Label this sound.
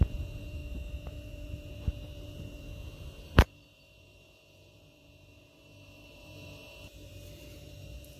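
hum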